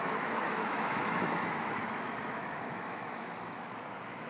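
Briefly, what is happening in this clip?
Three-axle military cargo trucks driving past close by, their diesel engines running and tyres on the road.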